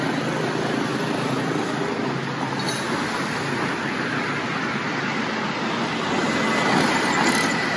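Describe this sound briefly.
Steady noise of road traffic on a town street.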